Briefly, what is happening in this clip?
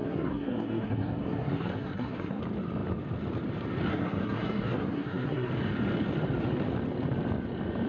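Motorcycle running along a rough dirt track, its engine mixed with wind buffeting the microphone.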